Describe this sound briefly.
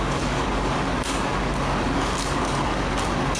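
Oscillating multi-tool with a scraper blade running steadily while it scrapes peeling enamel off bare wood trim.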